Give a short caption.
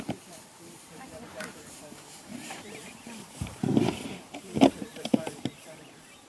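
Two African buffalo bulls fighting. Irregular sharp knocks come as their horns and heavy horn bosses clash.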